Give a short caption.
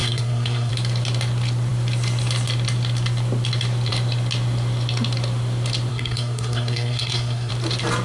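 Steady low electrical hum on the recording with many scattered light clicks and ticks.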